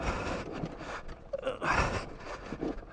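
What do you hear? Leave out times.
Aprilia Tuareg 660 adventure motorcycle freewheeling downhill with its engine off, its tyres crunching over loose rock and gravel, with irregular knocks and rattles from the bike.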